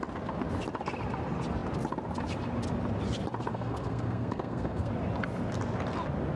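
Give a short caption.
Tennis rally.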